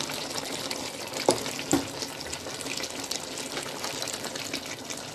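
Chicken frying in ghee in a karahi: a steady sizzle and crackle, with two sharp knocks about one and a half seconds in.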